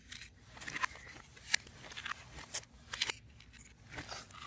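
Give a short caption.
3D puzzle pieces being handled and fitted together: irregular crisp clicks, snips and short scrapes of stiff paper and board.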